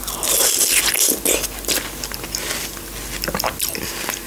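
A person biting into a chunk of watermelon and chewing it close to a clip-on microphone: a burst of crunching in the first second and a half, then quieter chewing with a few scattered clicks.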